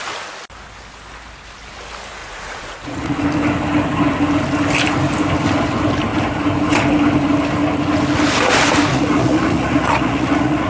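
Fishing boat's engine running with a steady hum, starting about two and a half seconds in after a quiet opening, with a few sharp clicks and knocks over it.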